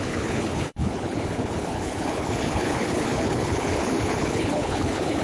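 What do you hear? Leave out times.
Fast mountain river rushing over rapids and boulders.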